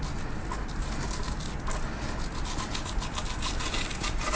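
Kitchen knife blade scraping between skin and flesh against a wooden cutting board as a mutton snapper fillet is skinned: a rapid series of short scraping strokes, thickest in the second half.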